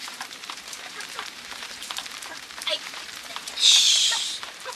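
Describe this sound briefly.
Domestic chickens clucking.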